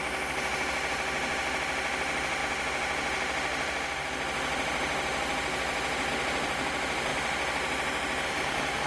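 Belt grinder running with a forged steel knife handle held against the belt over a small contact wheel, grinding the handle's profile to shape. A steady machine whine over a continuous grinding hiss.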